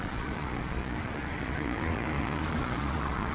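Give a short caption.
Steady city traffic noise from a nearby road.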